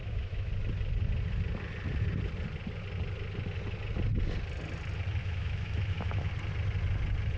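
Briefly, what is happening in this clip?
Toyota Sunrader camper's 22R four-cylinder engine running as a steady low rumble while it drives slowly through deep snow.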